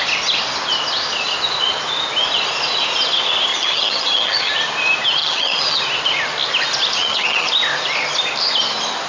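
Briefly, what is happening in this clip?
Songbirds singing: a dense run of short chirps and trills from several birds, over a faint steady outdoor hiss.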